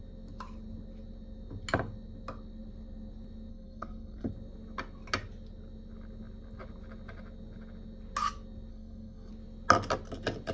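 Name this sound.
spoon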